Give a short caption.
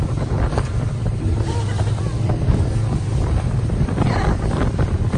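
Powerboat engines running at speed, heard from aboard a boat underway, under heavy wind buffeting on the microphone and the rush and slap of spray and water against the hull.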